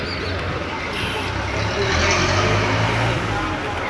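Street sound: a motor vehicle's engine running with a steady low hum that grows louder in the middle and eases off near the end, with people talking around it.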